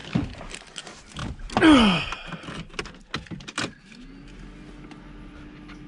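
Clicks and knocks of someone settling into a car's driver's seat, with a loud falling squeak about two seconds in. About four seconds in, a small electric motor in a 1991 Toyota Celica GT spins up and then hums steadily as the ignition is switched on.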